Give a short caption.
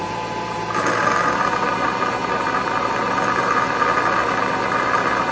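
Dreame L10s Ultra robot vacuum-mop and its base station running a motor cycle during first boot-up.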